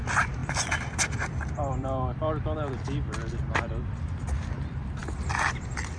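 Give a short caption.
A few scuffing footsteps and short scrapes on a tee pad over a steady low outdoor rumble.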